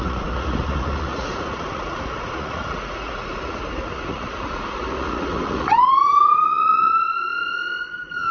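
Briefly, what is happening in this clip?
A fire engine pulling out with a steady low engine rumble.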